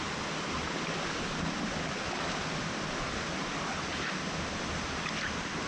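Steady rush of water in a shallow freshwater stream, with a few small splashes in the second half from a person wading and working their hands through the water.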